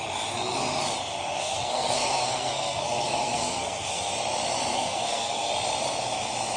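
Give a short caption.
Parrot AR Drone quadcopter in flight: the high whine of its four electric motors and propellers, wavering up and down in pitch as it holds and shifts position.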